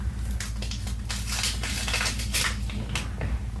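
Paper envelope being opened by hand, with a run of short, irregular tearing and rustling sounds of paper as the card is pulled out.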